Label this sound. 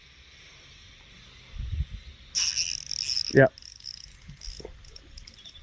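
fishing reel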